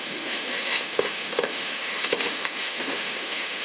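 Onions, green chillies and coarsely ground ginger-garlic frying with a steady sizzle in hot oil in a pressure cooker, stirred with a spatula that scrapes and knocks against the pan several times.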